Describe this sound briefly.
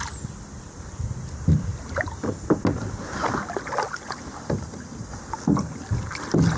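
Irregular knocks, bumps and short scrapes of a kayak being handled in, with hands and fishing gear against the hull while a small catfish is unhooked.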